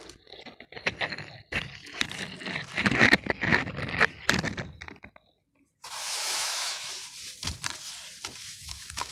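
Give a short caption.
Hands crushing and crumbling chunks of sand in a plastic tub: gritty crunching and crackling.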